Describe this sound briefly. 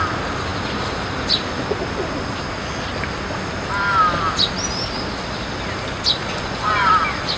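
Wild birds calling around a pond.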